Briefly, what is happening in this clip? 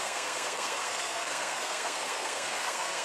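Steady, even rush of running water, like a nearby stream.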